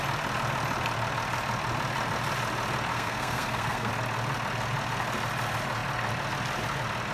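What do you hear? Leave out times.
Ford farm tractor engine running steadily at low revs while it backs a loaded boat trailer down a launch ramp.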